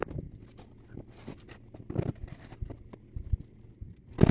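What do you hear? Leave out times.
Scraping and crunching of casting sand being worked by hand in a moulding flask, in three main bursts with small knocks between them.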